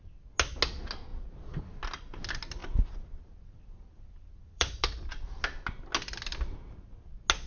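Socket wrench on the exhaust manifold nuts of a Ford Model A engine, ratcheting in short bursts of rapid clicks with a few sharp single clicks in between, as the nuts are tightened toward 35 foot-pounds.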